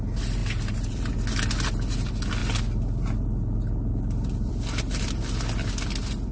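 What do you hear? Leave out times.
Steady low hum of a car engine idling inside the cabin.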